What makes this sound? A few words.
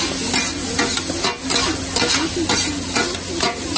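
spatula on griddle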